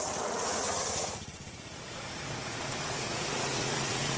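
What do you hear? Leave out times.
Small quad bike engines running on a dirt track.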